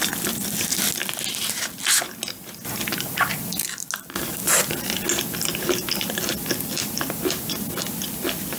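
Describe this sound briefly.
Close-miked chewing and mouth sounds of a person eating a soft cup pudding dessert: many small wet clicks and smacks, over a steady low hum.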